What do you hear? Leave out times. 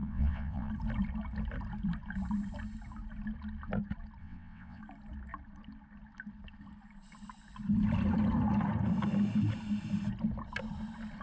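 Scuba diver breathing underwater through a regulator.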